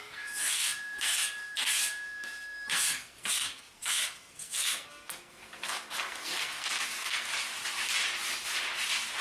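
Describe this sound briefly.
Paper rolls being handled and unrolled across a wooden tabletop.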